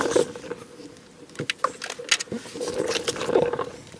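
A hand-held punch pressed against a car's rocker panel through a paper template, snapping with a few sharp clicks as it marks the hole positions for drilling; the loudest click comes a little under two and a half seconds in. A faint steady hum runs underneath.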